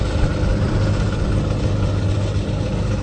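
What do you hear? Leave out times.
An engine idling steadily with a low, even hum.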